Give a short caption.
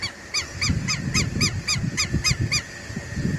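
Southern lapwing (quero-quero) calling.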